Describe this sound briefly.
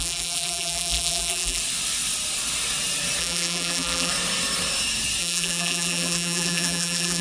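A metalworking tool running against the steel sign bracket.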